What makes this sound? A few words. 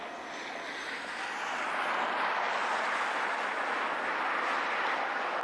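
jet airliner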